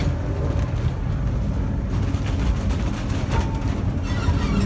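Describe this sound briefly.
Ruston 165DS diesel shunter hauling goods wagons, a steady low rumble of engine and running gear heard from a wagon behind it.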